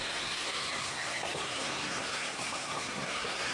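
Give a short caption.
Electric RC buggies racing on a dirt track: high-pitched motor and drivetrain whine with tyres on dirt.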